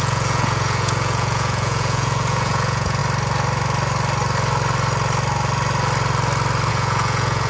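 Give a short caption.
An old garden tractor's engine runs steadily under load as the tractor pushes into a pile of tree-trunk sections. Its note dips briefly a couple of times.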